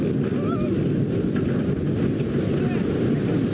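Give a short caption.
Steady loud roar of wind and the train's wheels on the steel track, heard from on board a moving roller coaster. A few brief faint rider voices rise above it.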